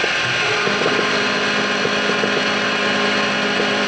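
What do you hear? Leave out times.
CNC milling machine taking a light finish pass on an aluminium block with an end mill and mist coolant, heard faintly as a steady hum with scattered light ticks.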